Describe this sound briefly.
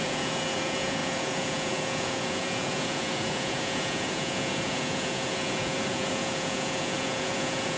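DMG Gildemeister Twin 65 CNC lathe running: a steady whir with a constant mid-pitched tone and no pauses.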